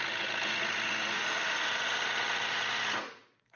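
Milwaukee M18 impact driver boring a 1/2-inch Red Helix Shockwave titanium drill bit into wood, running steadily at full speed under load. It stops a little over two and a half seconds in and starts again about half a second later.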